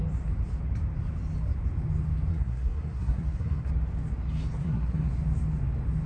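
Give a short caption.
Steady low rumble with a constant hum, typical of a running vehicle or machine heard from close by.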